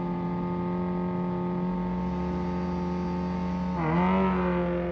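Suzuki Hayabusa 1340 inline-four and Kawasaki Z400 parallel-twin engines held at steady high revs on the drag-strip start line, then launching about four seconds in: the pitch dips as the clutches bite, then climbs as they accelerate away.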